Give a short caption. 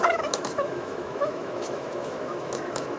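Metal spoon clinking and scraping against a bowl and plate while eating: a run of short sharp clicks.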